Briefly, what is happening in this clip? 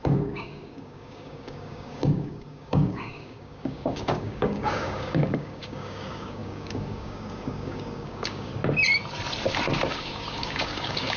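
Kitchen knife chopping pieces of red sea bream on a cutting board.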